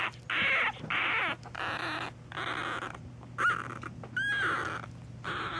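Newborn puppies, a week old, squeaking and grunting: a run of hoarse, raspy cries about twice a second, then a couple of short high squeaks near the middle and more raspy cries after.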